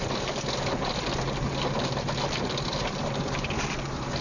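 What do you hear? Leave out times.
Wind-driven rain pelting a vehicle's windshield and body from inside the cab: a dense, steady patter of drop hits over rushing wind, with a steady low hum underneath.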